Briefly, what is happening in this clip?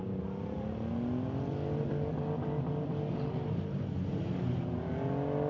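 Demolition derby cars' engines revving hard, the pitch climbing and falling again and again as the drivers floor it forward and in reverse.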